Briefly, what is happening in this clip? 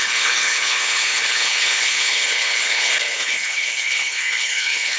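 Corded angle grinder with a cut-off disc cutting through the steel of an old tractor plough disc.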